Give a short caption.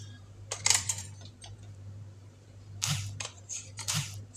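Clicks, taps and light scraping of a stainless-steel battery-operated pepper grinder being opened and its batteries handled. Several short sharp clicks come spread through, over a steady low hum.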